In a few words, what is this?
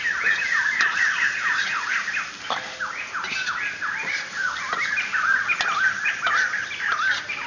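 wildlife chorus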